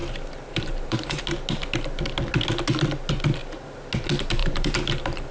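Typing on a computer keyboard: irregular key clicks as a web address is typed, with a louder keystroke near the end.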